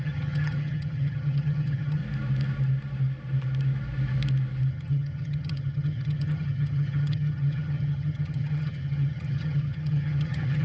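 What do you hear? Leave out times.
HÉV suburban electric train running along the track, heard from the driver's cab: a steady low hum with scattered sharp clicks.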